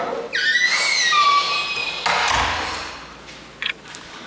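A door creaking open with a high, wavering squeal, then a thump about two seconds in as the door swings to.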